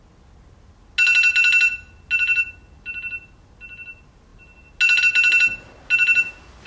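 Phone alarm going off with bursts of rapid high beeping, each burst fainter than the last. The sequence starts about half a second in and starts over loud about four seconds later.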